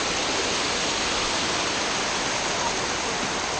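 Steady rush of a mountain waterfall and its stream running over the rocks close by.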